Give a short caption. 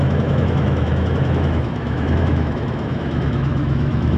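Toyota LandCruiser 76 series V8 turbo-diesel engine running at low revs as the four-wheel drive crawls over a rocky, rutted bush track. The engine note rises and dips slightly with the throttle.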